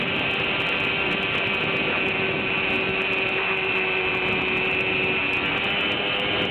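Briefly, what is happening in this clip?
Traxxas Villain radio-controlled boat's motor running at speed, heard from on board.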